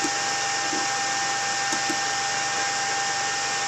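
Steady whir and hiss of a running desktop PC's cooling fans, with a thin steady whine over it. Faint mouse double-clicks come near the start and again about two seconds in.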